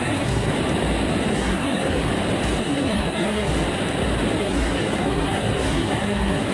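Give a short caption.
Engine and propeller of an Aeroprakt A22 Foxbat light aircraft running steadily in flight, heard from a wing-mounted camera, under loud wind rush with uneven low buffeting on the microphone.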